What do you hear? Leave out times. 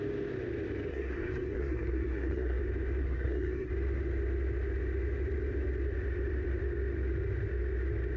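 Triumph Daytona 955i's inline three-cylinder engine running under way at a steady cruise.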